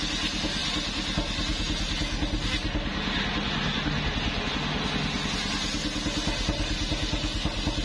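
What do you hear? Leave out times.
Engine of a homemade mobile circular sawmill running steadily, driving its large circular blade as a plank is fed through lengthwise.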